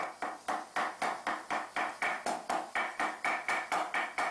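A large kitchen knife chopping raw meat on a wooden block to mince it, in a steady rhythm of sharp strikes, about four a second, each with a short metallic ring from the blade.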